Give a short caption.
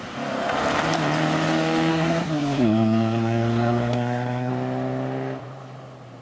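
Škoda Favorit rally car's 1.3-litre four-cylinder engine at high revs under full throttle, its pitch stepping down at upshifts.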